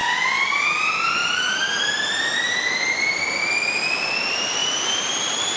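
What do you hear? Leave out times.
Homemade turbojet engine spooling up: a high whine with overtones climbs steadily in pitch over a rushing of air.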